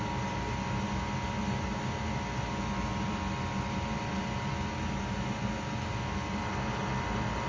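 A 2003 Goodman 80% gas furnace firing with its burners lit: the draft inducer motor runs with a steady hum and a faint high whine, over the rush of the gas flames. The circulating blower has not yet come on.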